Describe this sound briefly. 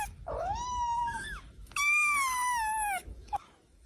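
Ginger kitten meowing repeatedly: about five high-pitched mews, most falling in pitch.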